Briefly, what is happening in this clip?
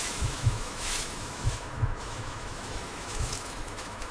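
Shredded gift filler rustling and crinkling as handfuls are pulled out and handled.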